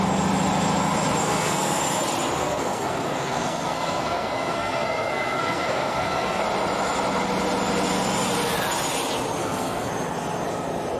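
First Great Western InterCity 125 (HST) diesel train passing at speed: the power cars' diesel engines with a high steady whine over the running noise of the train. The sound changes about nine seconds in, then fades as the train draws away.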